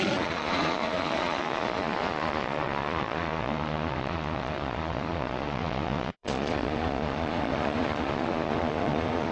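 Street traffic: a steady rush of car engine and tyre noise from vehicles passing, loudest a second or two in, broken by a short dropout about two-thirds through.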